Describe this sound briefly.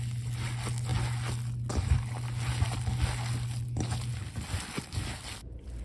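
Gloved hands kneading raw ground pork mixed with chopped vegetables in a stainless steel bowl: wet squelching and crackling with many small clicks, worked until the mixture turns sticky.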